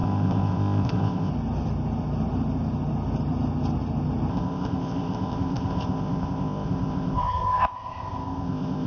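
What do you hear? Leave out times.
Class 158 diesel multiple unit heard from inside the carriage as the train pulls away: a steady low drone of the underfloor diesel engine, with the rumble of wheels on the rails.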